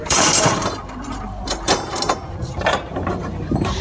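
Thin steel rebar clanking and scraping against a steel rebar-bending plate and wooden workbench as a hand-bent stirrup is handled and a new rod is set on the pins. A sharp clatter about a third of a second in is the loudest, followed by several lighter knocks.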